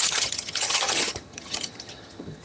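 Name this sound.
card pack wrapper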